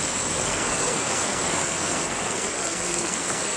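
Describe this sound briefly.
Heavy rain falling steadily, a dense hiss of downpour on the road and surroundings.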